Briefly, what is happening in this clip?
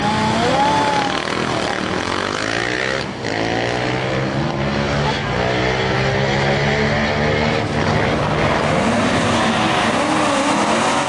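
Drag-racing V8 engines revving over and over, the pitch rising and falling in repeated surges, from the Ford Falcon XR8 ute and the car beside it, with tyre squeal as the XR8 spins its rear tyres in a burnout.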